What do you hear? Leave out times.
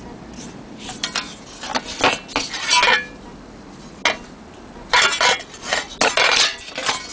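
Large corroded metal clock hands clinking and clattering against each other as they are handled. The clinks come in three groups, some with a short metallic ring.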